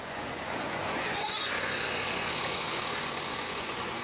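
Road traffic passing, with one short honk about a second in.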